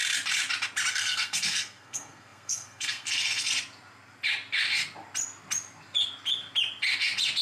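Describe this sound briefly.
Young brown-throated sunbird (kolibri kelapa, 'wiceh trotol') twittering without pause: a fast run of sharp high chirps and short trilled notes.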